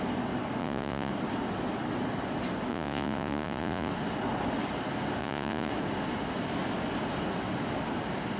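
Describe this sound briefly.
Steady running noise of an E5 series Tohoku Shinkansen train at high speed, heard inside the passenger cabin: an even, unbroken rumble from the train rolling along the track.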